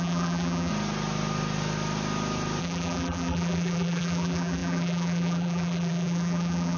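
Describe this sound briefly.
Air Horse aircraft tug's small engine running steadily as the tug is driven and manoeuvred, its pitch shifting a little now and then.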